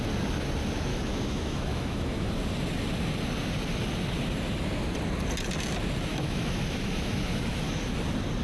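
Steady rush of churning water from a spillway pouring into the tailwater around a small boat, mixed with wind buffeting the microphone.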